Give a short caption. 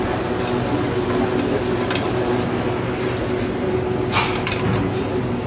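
Steady room hum with a few scattered metal clicks and knocks from handling the chrome-plated steel footrest frame of a wheelchair.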